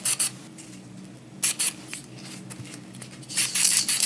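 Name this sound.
spray paint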